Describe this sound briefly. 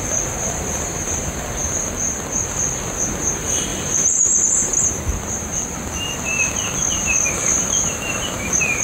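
Steady, high-pitched chorus of insects, pulsing slightly.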